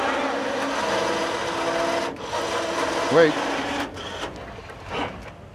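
Electric motors and cable winch of a hand-built model Marion dragline running with a steady whirring hum and rasping gear noise as it hauls cable. It stops briefly about two seconds in, runs again, and stops about four seconds in, followed by a few light clicks.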